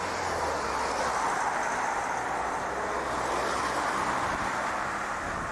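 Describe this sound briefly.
Road traffic.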